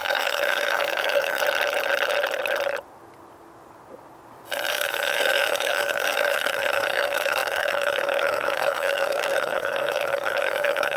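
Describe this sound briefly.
Loud slurping through a drinking straw from a plastic cup, in two long, steady pulls.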